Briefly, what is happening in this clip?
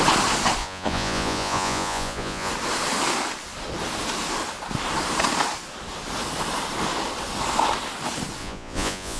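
Skis sliding and scraping over soft spring snow through a series of turns, with wind rushing over the microphone.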